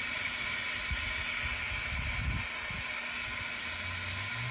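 Steady hiss of compressed air rushing through a venturi vacuum coolant refill tool as it pulls a vacuum on the engine's cooling system.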